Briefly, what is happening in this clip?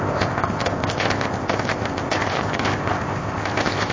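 Rustling and irregular crackling clicks from a handheld phone's microphone being handled while walking, mixed with footsteps on asphalt.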